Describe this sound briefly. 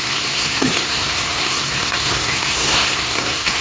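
Chicken 65 pieces, coated in gram-flour masala, frying in hot oil in a pan with a steady sizzle while a spatula stirs and turns them.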